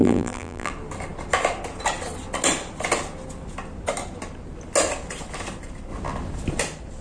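Light clicks and taps of a hand-held polyresin model building being turned and fitted into place, coming at irregular intervals.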